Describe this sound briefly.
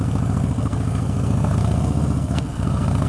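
Harley-Davidson Street Bob's V-twin engine running at low revs as the bike rides up a rough gravel track, the sound dipping briefly a few times as the throttle eases.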